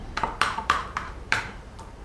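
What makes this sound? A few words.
sizzling chicken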